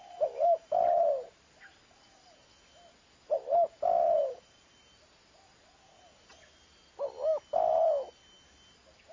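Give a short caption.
Spotted dove (tekukur) cooing.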